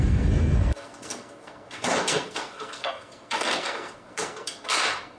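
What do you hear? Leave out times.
Train running over a bridge.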